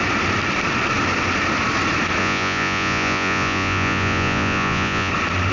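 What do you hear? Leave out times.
Wind and road noise on an action camera's microphone mounted outside a moving truck.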